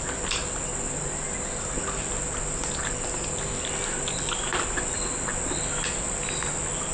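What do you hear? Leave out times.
Close-up eating sounds of a person eating rice and fried chicken by hand: scattered short, sharp clicks and smacks of mouth and fingers, over a steady high-pitched hiss in the background.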